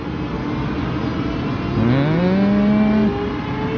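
Taiwan Railways EMU500 electric commuter train pulling away from the platform: a steady rumble, then about two seconds in a whine in several tones rises from low pitch and keeps climbing as the train gathers speed.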